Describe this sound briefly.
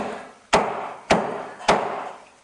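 Frozen chicken being chopped into pieces with a knife.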